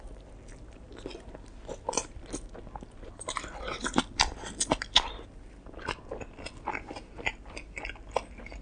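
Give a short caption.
Beef burger being bitten and chewed close to the microphone: wet chewing with many small clicks and crunches.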